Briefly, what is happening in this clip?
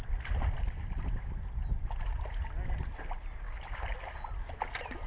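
Wind rumbling on the microphone over choppy water slapping a small boat's hull, with scattered short splashes and clicks as a hooked striped bass thrashes at the surface beside the boat.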